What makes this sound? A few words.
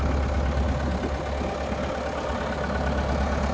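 skid steer engine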